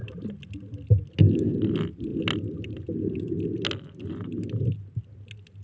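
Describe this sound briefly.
Muffled underwater rumbling and gurgling of water moving around a camera in a waterproof housing, coming in uneven surges.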